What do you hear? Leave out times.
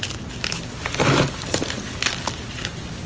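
Hands crushing and crumbling blocks of gym chalk (magnesium carbonate) over a bed of broken chalk: a continuous gritty crunching with sharp snaps at irregular moments as pieces break apart.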